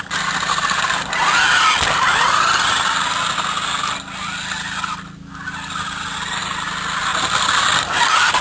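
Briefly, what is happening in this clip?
Cheap toy RC car's small electric motor and gears whirring as it drives, running on an enlarged battery pack for more speed. The sound rises and falls with the throttle and breaks off briefly several times.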